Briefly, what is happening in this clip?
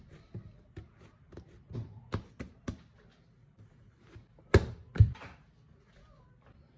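Irregular taps and knocks of things being handled.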